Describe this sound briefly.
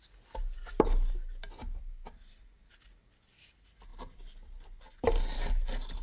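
Plywood parts handled and test-fitted together on a wooden workbench.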